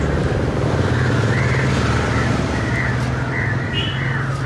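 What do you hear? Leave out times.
Crows cawing again and again, over a steady low hum.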